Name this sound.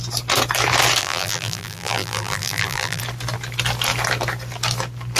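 plastic bag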